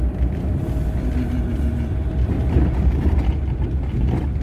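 Car cabin noise while driving over a rough, unpaved road: a steady low rumble of tyres and engine.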